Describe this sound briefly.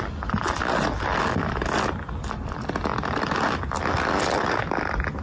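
Rubber soles of white Nike Air Force 1 Mid sneakers treading on and squashing bananas on a gritty concrete slab.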